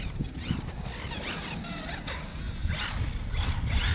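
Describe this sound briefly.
Sensored Reedy brushless motor in a four-wheel-drive 1/10 short course RC truck, running on its newly replaced rotor, whining up and down in pitch over and over as the truck speeds up and slows, over a steady low rumble.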